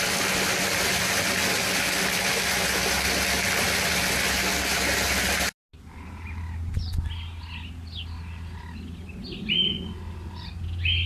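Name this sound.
birds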